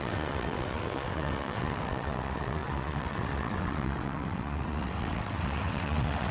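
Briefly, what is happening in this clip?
Regional jet airliner's engines heard at a distance.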